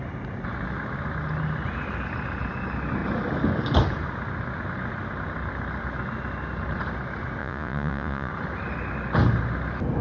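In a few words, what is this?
ambient noise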